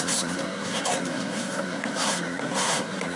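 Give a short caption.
Vegetable peeler scraping the skin off a raw potato in short, irregular strokes.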